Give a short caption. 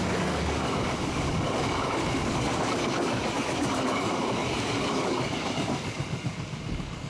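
Diesel train passing close by.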